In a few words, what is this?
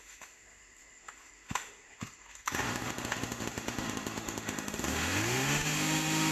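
brush cutter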